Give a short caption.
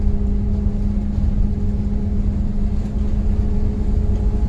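Steady engine drone and road rumble of a Scania coach travelling on the highway.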